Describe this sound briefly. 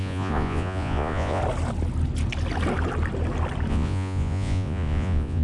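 Fishing kayak under way on the water.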